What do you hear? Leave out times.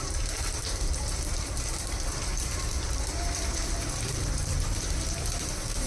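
Hot oil sizzling in a frying pan as potato cutlet patties are laid in to shallow-fry, a steady hiss full of fine crackles.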